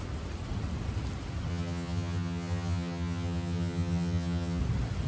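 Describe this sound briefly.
Steady rain falling and splashing on wet ground.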